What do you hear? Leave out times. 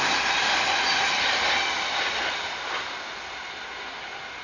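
Passing Dutch NS ICM ('Koploper') electric multiple units, 4050 and 4249 coupled: the rumble of the train's wheels on the rails.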